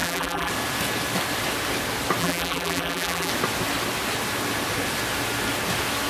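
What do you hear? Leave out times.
Steady hiss of running water, with a couple of brief sharp clicks of a knife against a wooden cutting board as a flounder is cut.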